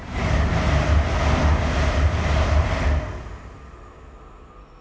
Soundscapes > Nature
A recording of a train passing by under a bridge.
train, bridge, recording, Field, ambience, residential